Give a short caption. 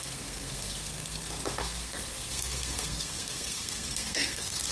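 A pot of makande (beans and maize with curry, coconut milk just poured in) sizzling steadily on the heat, with a few sharp clicks against the pot.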